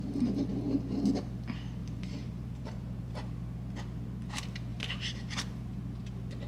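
Pencil scratching on sketchbook paper in short, faint strokes as a cloud is drawn, in two clusters, near the start and about four and a half seconds in.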